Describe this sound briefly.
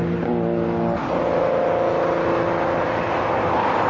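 Classic rally cars' engines running on the road.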